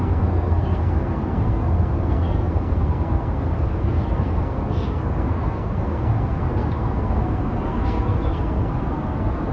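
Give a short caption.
Bull-headed shrike calling faintly: short high chirping notes in runs of a few at a time.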